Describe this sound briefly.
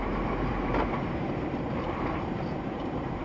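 Steady engine and road rumble of a car recorded by its dashcam as it drives and slows.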